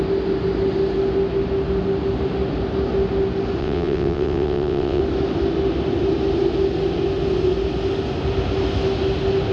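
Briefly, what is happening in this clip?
Jet engines of four-engine airliners (a Boeing 747 and an Airbus A340) running at taxi power as the aircraft roll past close by: a steady whine over a low rumble.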